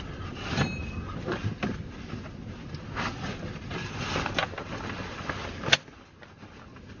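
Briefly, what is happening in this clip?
Strong gusty wind buffeting a parked car, heard from inside the cabin, with frequent knocks and rattles.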